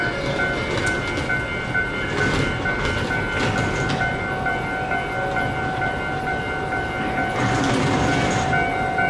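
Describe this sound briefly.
115-series electric train standing at the platform, its onboard equipment giving a steady whine of several pitches.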